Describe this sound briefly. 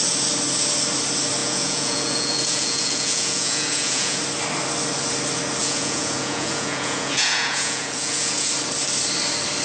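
Automatic carpet washing machine running: a steady motor hum under a hiss of brushing and water.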